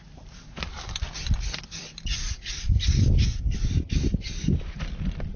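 A Rust-Oleum camouflage spray paint can hissing in a quick series of short bursts as the paint is sprayed onto a canoe hull. In the middle of the bursts, wind gusts rumble on the microphone.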